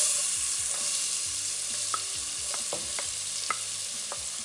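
Chopped onions hitting hot oil and frying with a sizzle that starts at once, loudest at first and easing slightly. A wooden spatula scraping them off a plate into the pot adds scattered light taps.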